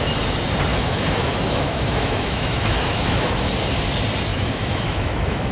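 Loaded autorack freight cars rolling past, a steady rumble of steel wheels on rail with a thin, high squeal from the wheels that fades about five seconds in.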